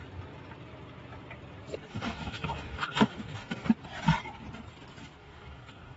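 Tissue paper rustling and a plastic blister pack clicking and scraping as it is pulled out of a cardboard box. The handling noises come as a short cluster of rustles and clicks about one and a half seconds in, lasting about three seconds, with faint room tone before and after.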